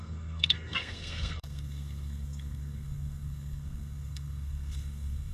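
An outboard boat engine running steadily with a low drone. A few light clicks come early, and the drone cuts out for an instant and resumes about one and a half seconds in.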